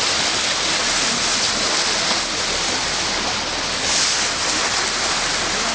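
Steady rush of seawater breaking along a moving boat's bow, with wind noise on the microphone.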